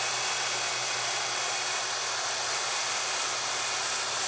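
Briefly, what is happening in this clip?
Corded circular saw starting abruptly and running steadily through one long rip cut in a sheet of 3/4-inch birch plywood.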